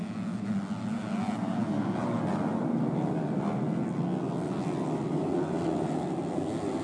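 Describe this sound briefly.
A pack of modified underbone (bebek) motorcycles racing together, their small engines revving hard with pitch rising and falling as the riders work the throttles.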